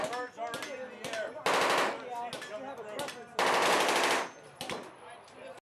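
Three bursts of fully automatic gunfire, each under a second long, about two seconds apart, with people talking in between; the sound cuts off abruptly about five and a half seconds in.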